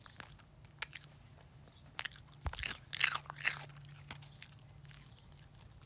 Sound effects > Animals
Dog Chewing Eating ASMR
Elderly dog (chihuahua-poodle/terrier mix) chewing some food, recorded very close up.
pet, animal, dog, eating, asmr, chewing